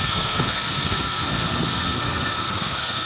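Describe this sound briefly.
Zipline trolley pulleys running along the steel cable with a steady high whine, over wind rushing across the microphone. The wind rush thins out and the whole sound gets gradually quieter.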